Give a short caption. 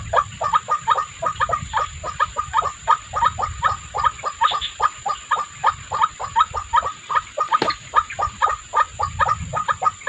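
White-breasted waterhen calling.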